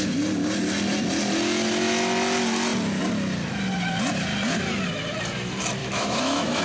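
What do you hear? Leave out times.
Off-road race vehicle engines revving hard and dropping back again and again.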